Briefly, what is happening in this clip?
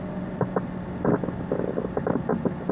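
Small round watercolour brush tapping and dabbing on paper: irregular soft ticks in quick clusters.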